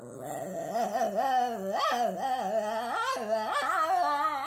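Shih Tzu "talking": one long, unbroken howling whine that warbles up and down in pitch.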